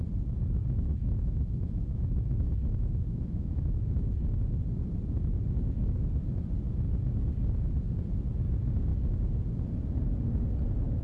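Loud, steady low rumble with no clear pitch or rhythm, a dark droning soundscape.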